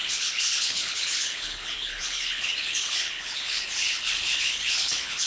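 A flock of budgerigars chattering and squawking, mixed with forks stirring and scraping through a crumbly egg-food mash in a bowl.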